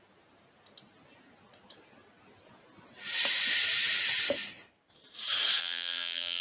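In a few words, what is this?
breathing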